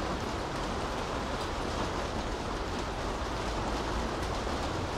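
Steady rain falling on city streets, an even continuous hiss with a low rumble underneath.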